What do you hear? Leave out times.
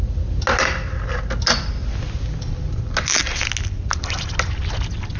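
Sharp cracks and crunches from a spoon working at the shell of a soft-boiled ostrich egg.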